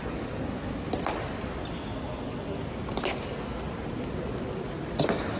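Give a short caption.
Honor guard's slow ceremonial march.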